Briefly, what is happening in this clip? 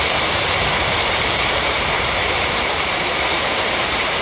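Rain falling steadily: an even hiss with a low rumble underneath.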